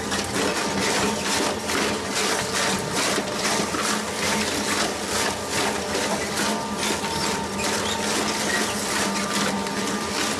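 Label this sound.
shredder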